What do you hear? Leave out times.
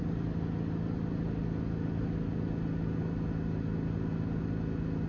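1958 Volkswagen Beetle's air-cooled flat-four engine running at a steady speed.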